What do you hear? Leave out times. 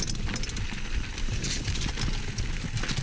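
Mountain bike rolling down a rocky dirt trail: tyres crunching over stones, with constant rattling and clattering knocks from the bike and low rumble on the helmet-camera microphone.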